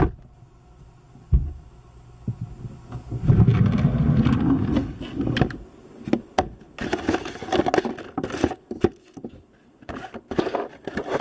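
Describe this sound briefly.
Handling noise close to the microphone: irregular rubbing, bumping and scraping with sharp knocks and two heavy rumbling stretches, as if the recording device is being held and covered.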